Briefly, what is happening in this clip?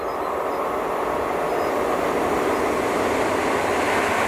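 Electric locomotive running by at speed.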